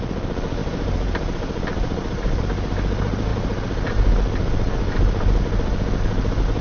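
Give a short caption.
Car engine and tyre noise heard from inside a moving car through a dashcam microphone: a steady rumble with a constant hiss over it, the low rumble swelling now and then.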